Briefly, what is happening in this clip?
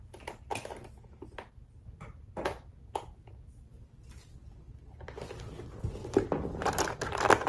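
Hands handling a new shoulder bag and pulling out its paper stuffing.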